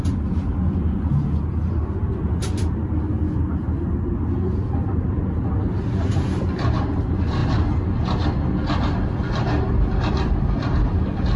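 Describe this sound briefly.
Steady low rumble of a moving cable car gondola heard from inside the cabin.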